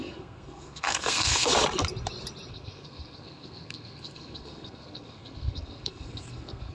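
A short rustle about a second in. Then faint, rapid, high chirping, several chirps a second, runs for about four seconds.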